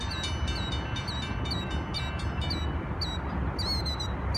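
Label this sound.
crossing bell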